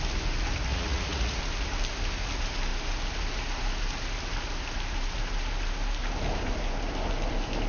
Soundscapes > Nature
Experimental Thunderstorm Recording
An experimental mono recording of a thunderstorm over the city. A combination of a cardioid mic pointing out the window and a geophone attached to the inside wall of the building, resulting in a strange storm sound. Almost metallic. Equipment: Zoom F3 field recorder Sennheiser shotgun mic LOM Geofon mic